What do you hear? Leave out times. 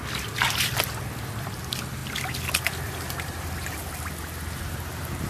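Hands digging and squelching in wet mud at the water's edge.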